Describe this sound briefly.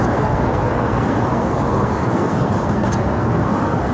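Steady low room noise, with a few faint soft ticks from a knife and gloved hands carving a turkey breast on a wooden cutting board.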